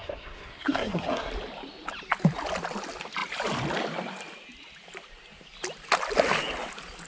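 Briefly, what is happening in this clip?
Kayak paddle blades dipping into the river and splashing in irregular strokes, with water dripping and sloshing around an inflatable kayak as it is paddled along.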